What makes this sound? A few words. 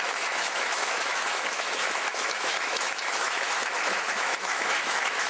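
applause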